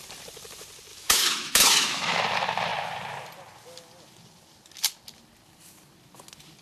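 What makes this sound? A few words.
shotgun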